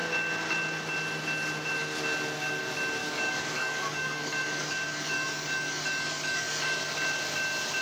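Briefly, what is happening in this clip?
Norfolk Southern GE Dash 9 diesel locomotives, their 16-cylinder engines working under power and blowing smoke, as an intermodal train pulls off a siding.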